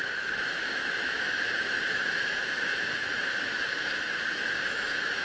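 Steady rush of a small mountain stream's water flowing over rock, an even hiss with no breaks.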